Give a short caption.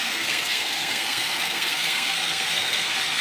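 Sawmill band saw running.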